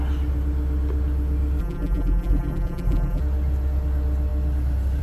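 Diesel engine of a Tadano ATF 100G-4 all-terrain crane running steadily, a constant low drone with a steady hum on top, while it holds a suspended load.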